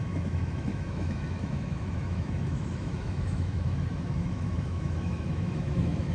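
Empty intermodal well cars of a freight train rolling past, a steady rumble of steel wheels on rail.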